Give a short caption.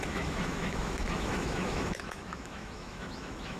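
Rural outdoor ambience.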